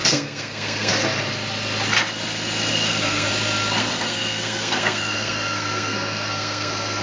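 JCB 3DX backhoe loader's diesel engine running steadily under working load. Soil pours from the bucket into a steel tractor trolley, and a few knocks and clatters follow as the bucket dumps and digs. A thin steady whine joins in about three seconds in.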